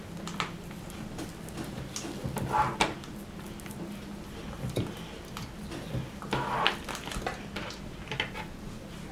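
Cooked sausage being pushed through the wire grid of a metal egg slicer over an enamel pot, the metal frame clinking and scraping against the pot every few seconds.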